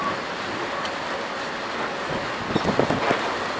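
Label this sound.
pool water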